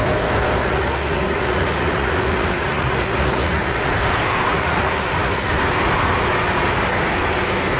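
Steady road and engine noise inside a moving car's cabin: a continuous low rumble with a faint steady hum.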